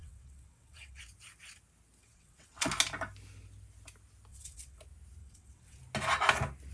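Paper card stock being handled and rubbed while a small paper piece is glued: a few faint ticks, then two short rustling scrapes of paper about three seconds apart.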